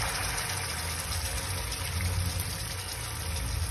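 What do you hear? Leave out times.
Chicken curry simmering in a pan on a lit gas stove.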